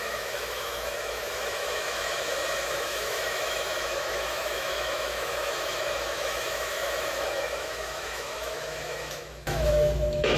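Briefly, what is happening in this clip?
Handheld hair dryer running steadily, blowing air over wet acrylic paint on a canvas.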